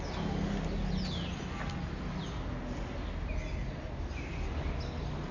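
Steady low street rumble with birds chirping over it in short, falling notes about once a second.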